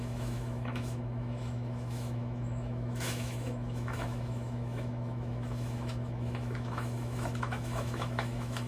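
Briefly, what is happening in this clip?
Rustling and crinkling of wrapping and fabric as a fabric wall organizer is unpacked by hand, with scattered sharp crackles, over a steady low electrical hum.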